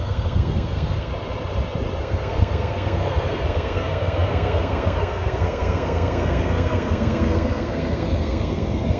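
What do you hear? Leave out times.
John Deere 9630T track tractor's 13.5-litre turbocharged six-cylinder diesel running under load as it pulls a high-speed tillage disk through the soil. It grows louder as it approaches, and its pitch drops as it passes.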